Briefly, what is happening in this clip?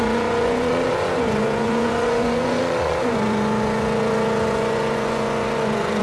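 Ford Super Duty pickup's diesel engine revving hard into a burnout, its rear tyres spinning.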